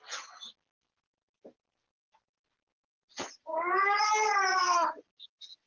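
A single drawn-out pitched cry, rising and then falling in pitch, lasting about a second and a half near the end, with a faint knock or two before it.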